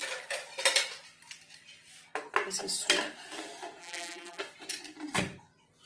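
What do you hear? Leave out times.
Pressure cooker lid being fitted into a metal pressure cooker.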